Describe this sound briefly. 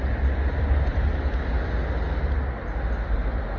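Distant Class 66 diesel locomotive approaching at the head of a loaded biomass freight train: a steady low rumble with a hiss over it.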